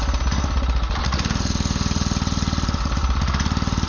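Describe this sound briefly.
Small single-cylinder pressure washer engine fitted to a go-kart, running continuously, with its governor disconnected and its throttle worked by a rigged cable. It grows louder briefly a few times.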